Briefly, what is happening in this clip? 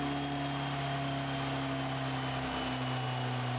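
Brand-new 1600cc air-cooled Volkswagen flat-four running on an engine stand through easy load cycles.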